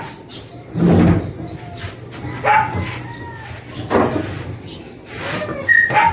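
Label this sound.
dog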